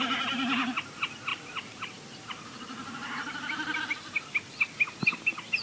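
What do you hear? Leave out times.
Common snipe giving a faint run of short, sharp repeated calls.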